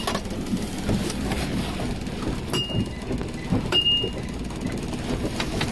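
Sharp knocks of an aluminium fish club as a caught fish is clubbed on the head on the boat floor; two blows, about two and a half and about three and a half seconds in, ring briefly with a metallic tone.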